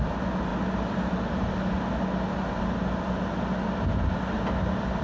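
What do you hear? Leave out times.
Steady drone of heavy machinery running, with a constant low hum.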